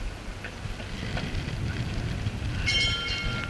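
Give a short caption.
A low rumble builds.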